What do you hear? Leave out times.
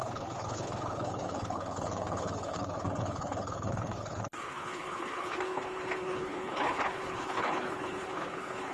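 A tractor engine runs steadily. The engine sound is dubbed over the toy tractor footage.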